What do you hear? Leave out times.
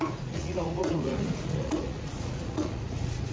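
Heavy cleaver chopping skipjack tuna flesh into chunks on a wooden cutting block.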